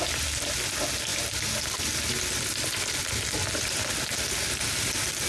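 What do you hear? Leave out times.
Chopped onion, garlic and sliced chilli frying in hot oil in a pan: a steady sizzle with many small crackles.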